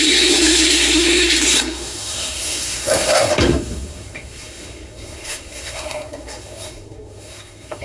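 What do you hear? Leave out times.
Cordless drill boring out rivets in the pressed-steel bed of a Tonka toy truck, in three short runs; on the first it spins up with a rising whine.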